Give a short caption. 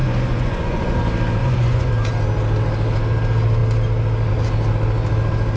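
Valtra N91 tractor's diesel engine running steadily under load, pulling a plough through wet ground, heard from inside the cab as a low, even drone with a faint constant whine.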